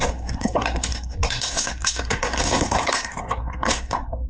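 Clear plastic packaging bag crinkling and crackling as it is handled and opened, a fast irregular run of sharp crackles.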